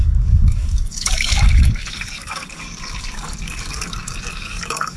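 Water poured from a soft collapsible water bottle into a metal camping pot, a steady trickle starting about a second in. A low rumble comes before it.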